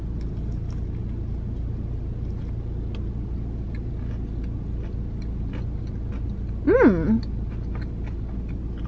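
A person chewing a bite of a fried chicken tender in a bun with pickles: faint wet mouth clicks and soft crunching. About six and a half seconds in, a short closed-mouth "mmm" of approval.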